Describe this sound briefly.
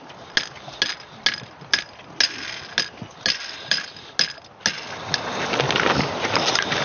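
Steel T-post being driven into the ground with a post driver.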